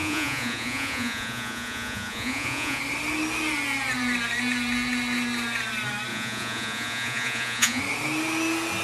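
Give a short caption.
Dremel rotary tool spinning a polishing wheel against a metal Zippo lighter case: a steady high whine whose pitch repeatedly sags and recovers as the wheel is pressed onto the metal.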